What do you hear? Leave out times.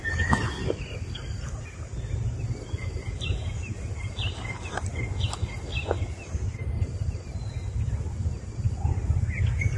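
Outdoor ambience.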